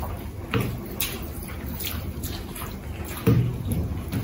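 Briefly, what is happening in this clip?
Close, quiet eating sounds: chewing and hands squeezing and mixing curry-soaked rice and pork, with small wet clicks.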